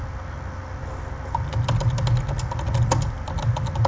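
Typing on a computer keyboard: a run of quick keystroke clicks that thins out about half a second in and picks up again for a steady burst of typing, over a steady low hum.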